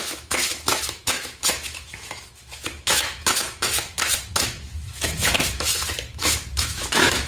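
A large deck of Tarot of Mystical Moments cards being shuffled by hand, overhand: a run of quick, irregular papery slaps and rustles, easing for a moment in the middle.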